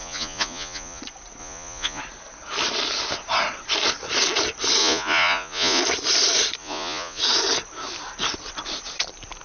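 Close-up eating noises from people eating cooked fish: lip smacks and mouth clicks, then a run of loud breathy blows and slurps on the hot fish from about two and a half to seven and a half seconds in, then more smacking.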